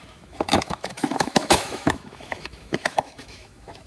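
Rummaging in an open refrigerator: an irregular run of clicks, knocks and rustles as containers and shelves are handled, with a louder rustling scrape a little under two seconds in.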